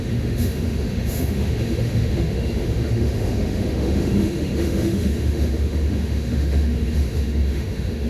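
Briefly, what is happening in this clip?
Freight train of covered hopper cars rolling past: a steady low rumble of steel wheels on the rails, with a few sharp clicks along the way.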